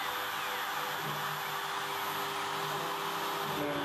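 Kress 1050 router spindle on a CNC router, running at about 16,000 RPM while a 3 mm three-flute high-speed steel end mill cuts a 4 mm aluminium sheet under flood coolant: a steady loud whine and hiss of cutting, its tone dropping slightly near the end.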